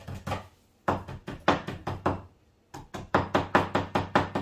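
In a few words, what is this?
cleaver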